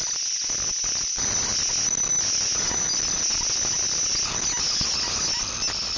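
Loud, steady static-like hiss with a constant high-pitched whine running through it: electrical noise in the recording.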